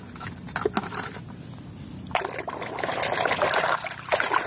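A plastic toy digger being swished and rinsed in a bucket of muddy water: splashing and trickling water, louder from about two seconds in, with a few light plastic knocks before that.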